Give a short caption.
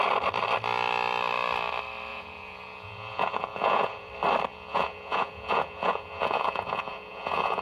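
Remler vacuum-tube radio's speaker putting out loud static and hum with no clear station.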